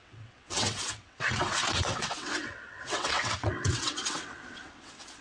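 Hands rummaging through a box of cosmetics: several short spells of rustling and handling noise, with a few light clicks and knocks from plastic packaging.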